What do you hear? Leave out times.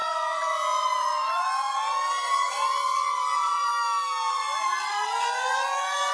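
Many fire engine sirens sounding together, their wails rising and falling out of step with one another. Under them runs a long tone that sinks slowly in pitch.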